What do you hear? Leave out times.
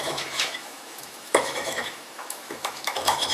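Scattered light clinks and clicks of small hard objects being handled, in a few short clusters.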